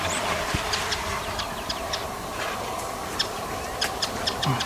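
Small birds chirping faintly in short, scattered high notes, over a soft open-air hush.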